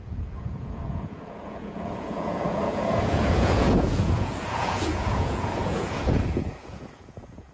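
Class 222 Meridian diesel multiple unit passing through the station at speed without stopping. Its rumble builds over a few seconds, peaks about three and a half seconds in, then falls away quickly near the end.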